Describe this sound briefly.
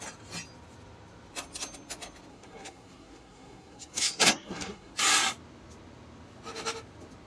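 Steel parts being handled on a steel welding table.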